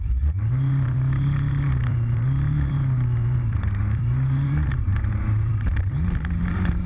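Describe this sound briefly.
Motorcycle engine heard from an onboard camera: a low rumble at a standstill.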